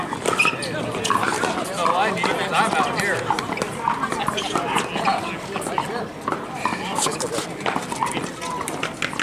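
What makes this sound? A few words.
pickleball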